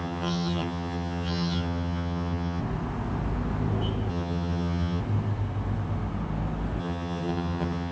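A small cat meowing twice, high-pitched short calls about a second apart near the start, over the steady hum of street traffic.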